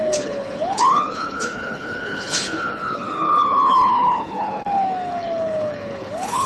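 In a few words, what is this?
siren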